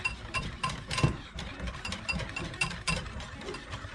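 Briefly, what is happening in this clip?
Wire whisk beating beer batter in a ceramic bowl.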